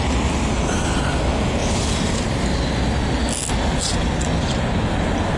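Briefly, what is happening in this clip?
Steady low rumble of road traffic.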